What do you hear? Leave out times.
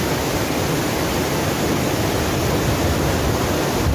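Steady rushing of a mountain stream cascading over rocks, an even wash of water noise with no change.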